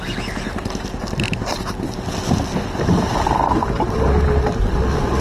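Handling knocks and rustle from a fishing rod gripped close to the microphone while a hooked fish is fought from a kayak, over a steady wash of water and wind noise. One sharper knock comes about three and a half seconds in, and a low rumble sets in shortly after.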